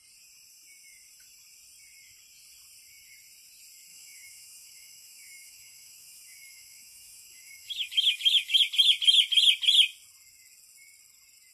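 Sooty-headed bulbul (kutilang) calling: a quick, loud run of about ten evenly spaced notes lasting about two seconds, starting about two-thirds of the way in. Under it is a steady high-pitched insect drone.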